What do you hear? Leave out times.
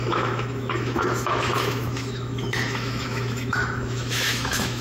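Jack Russell Terrier puppies moving about on towels: faint scattered clicks and smacks, with a couple of short high squeaks, over a steady low hum.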